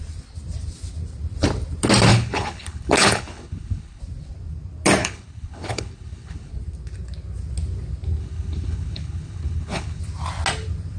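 About seven separate clanks and knocks of metal tools and a rusty submersible pump's housing being handled on a steel workbench. The sounds come singly, with quiet gaps between them, and no power tool runs.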